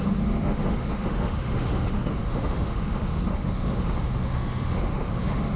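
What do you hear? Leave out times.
Yamaha Tracer motorcycle engine running under way, its note rising and falling gently with the throttle, under heavy wind noise on the microphone.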